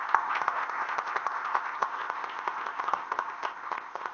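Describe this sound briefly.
An audience applauding: many hands clapping steadily and fairly faintly, without a break.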